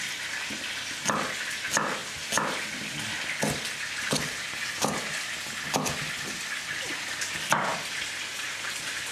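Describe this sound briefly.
Kitchen knife slicing carrots on a wooden cutting board.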